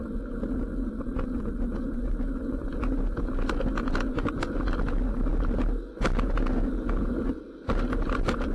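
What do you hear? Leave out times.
Mountain bike riding down a dirt singletrack: a steady rumble of tyres and motion on the trail, with scattered clicks and rattles from bumps.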